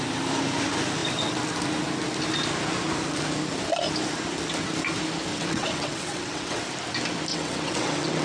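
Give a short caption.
Charcoal grill sizzling steadily, with scattered small crackles and clicks, as chicken feet and bowls of beaten egg cook on the wire rack over the coals. A low steady hum runs underneath.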